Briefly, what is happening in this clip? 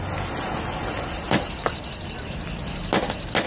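Matchstick domino chain burning as a chain reaction.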